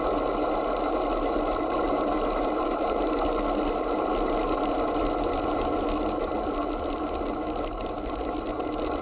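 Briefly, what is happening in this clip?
Mini BMX bike rolling fast along a tarmac pavement, heard from on the bike: a steady rumble and rattle of tyres and frame.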